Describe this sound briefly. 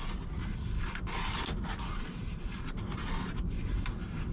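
Whole-grain spelt flour being poured, shaken and scraped out of its bag into a bowl on a kitchen scale: irregular rustling and scraping strokes, with a few sharper scrapes.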